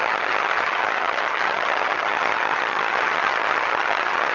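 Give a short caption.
Audience applauding steadily: a long, even round of clapping.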